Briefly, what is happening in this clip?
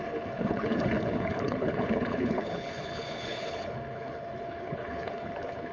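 Scuba diver breathing through a regulator underwater: a short hissing inhale.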